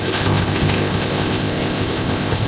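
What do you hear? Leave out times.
A large flock of racing pigeons bursting out of transport crates at once.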